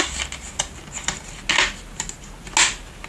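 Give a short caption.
Irregular light clicks and taps of plastic and rubber as a rubber seal is pressed onto a Dyson DC37 vacuum cleaner's plastic cyclone housing by hand.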